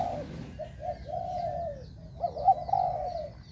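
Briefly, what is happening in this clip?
Caged spotted dove, a decoy bird, cooing over and over in short multi-note phrases with brief gaps between them.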